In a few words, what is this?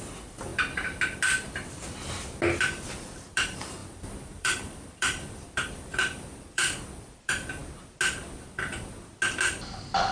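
hex key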